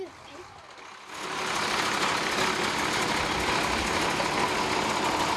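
School bus engine running, turning loud and steady about a second in.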